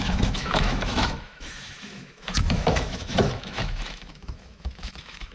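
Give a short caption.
Cardboard box being thumped, scratched and rustled as a cat plays inside it among plastic packing while a hand teases it at the flap.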